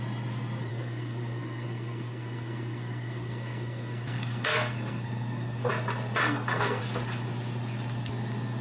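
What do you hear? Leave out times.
Steady low hum of kitchen equipment.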